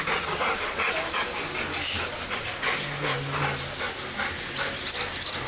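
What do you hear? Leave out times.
Labrador dogs panting in quick, rhythmic breaths.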